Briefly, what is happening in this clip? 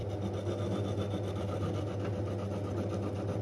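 Benchtop drill press running steadily, its grinding bit scraping away the inner wall of an aluminium throttle body to widen the bore.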